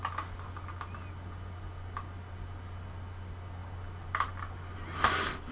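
A few faint, scattered clicks from working a computer mouse and keyboard, over a low steady electrical hum, with a breath just before the end.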